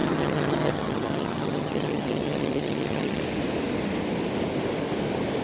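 Oylat Waterfall pouring, a loud, steady rush of falling water, dipping slightly in level about half a second in.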